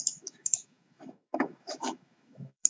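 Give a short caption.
Irregular clicking of a computer mouse and keyboard, over a dozen short, sharp clicks.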